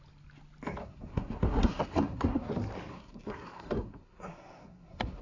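Irregular knocks and clatter on a fishing kayak's hull as gear is handled, in a cluster about a half to three and a half seconds in, with a few sharper clicks near the end.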